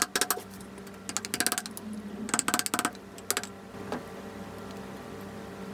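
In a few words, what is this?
hand tools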